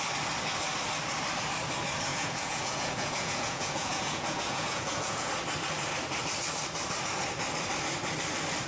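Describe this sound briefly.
Steam locomotive No. 734, a 2-8-0, approaching and passing with a steady hiss of steam.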